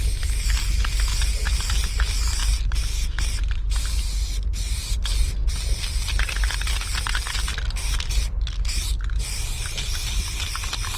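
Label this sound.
spray can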